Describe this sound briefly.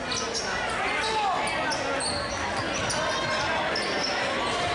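Gym crowd noise during a basketball game: steady chatter and shouting from the bleachers.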